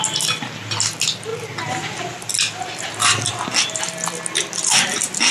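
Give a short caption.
Close-up eating with the hand: soft, irregular chewing and lip-smacking clicks as rice and dal are mixed by the fingers on a plate and eaten.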